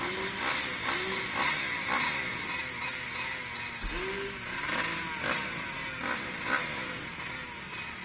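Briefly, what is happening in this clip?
A pack of dirt bike engines idling at a motocross starting gate.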